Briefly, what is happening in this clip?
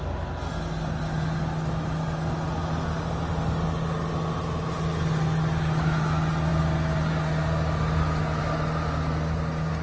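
Kubota DC-70 combine harvester's diesel engine running steadily under load while it cuts rice in wet mud.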